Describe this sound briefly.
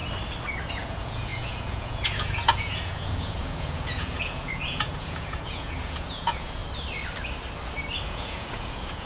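Songbirds chirping outdoors.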